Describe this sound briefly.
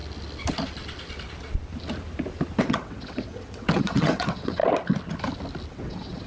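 Circuit board of an opened Crown power amplifier being handled and lifted in its chassis.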